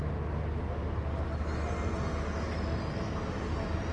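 Steady outdoor background noise with a low, even rumble, like distant vehicle traffic, and a faint thin tone coming in about a second in.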